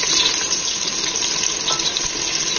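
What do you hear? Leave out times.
Sliced onions sizzling in hot oil, being lightly fried: a steady high hiss full of fine crackles, stirred now and then with a spatula.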